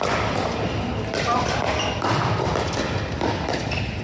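Pickleball rally: sharp, hollow pops of paddles striking a plastic pickleball and the ball bouncing on the hard court, several in a row with the loudest about a quarter second in.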